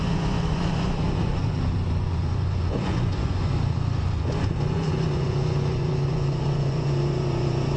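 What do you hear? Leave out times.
Aprilia Tuono V4 1100 RR's V4 engine running under way, heard from on the bike.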